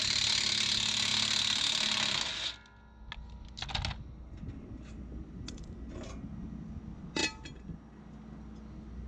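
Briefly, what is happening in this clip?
A cordless power tool run on the boat trailer's steel frame.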